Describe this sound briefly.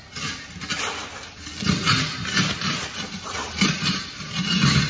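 A rubber tractor-tread mower tire being forced down over a steel wheel rim by hand and foot: irregular rubbing, knocking and clattering.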